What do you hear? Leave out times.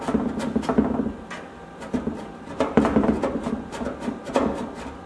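MIG welder tacking a steel repair panel onto a car door frame: a string of short crackling bursts and clicks.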